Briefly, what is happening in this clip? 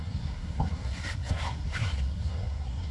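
Quick back-and-forth rubbing strokes in several bursts: the 6.5 diesel's injection pump area being scrubbed clean by hand, over a steady low hum.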